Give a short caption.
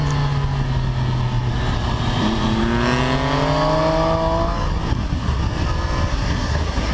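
Triumph Street Triple 765 RS inline-three engine heard onboard at track speed, with a steady rush of wind.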